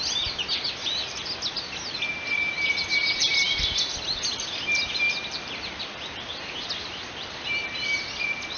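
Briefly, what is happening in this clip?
Several songbirds calling and singing at once: a busy chatter of high chirps and trills.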